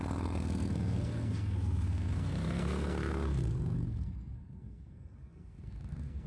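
Touring motorcycle engine revving loudly close by as the bike pulls away, rising in pitch as it accelerates, then fading out about four seconds in.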